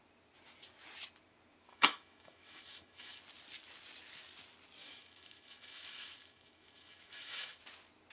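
Plastic comic-book bags with backing boards rustling and crinkling as comics are handled, with one sharp click about two seconds in.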